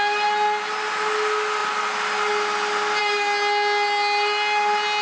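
Rotary tool mounted in a homemade 3D router jig, running with a steady high whine while its bit routs a groove in plywood, with a rasping cutting noise over the motor. The pitch and level shift slightly about half a second in as the cut changes.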